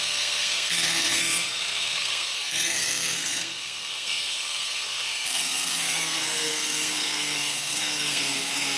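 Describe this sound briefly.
Titan 750 W, 125 mm angle grinder running and cutting into a ceramic wall tile, a loud steady grinding hiss. The disc fitted is a cutting disc for metal and sheet steel, not one meant for tile.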